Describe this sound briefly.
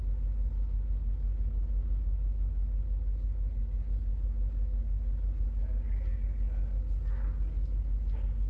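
Steady, deep drone of a ship's machinery with a constant hum over it.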